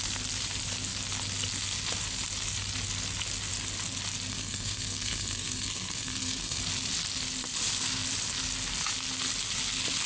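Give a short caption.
Whole frogs sizzling on a hot stone slab over a wood fire.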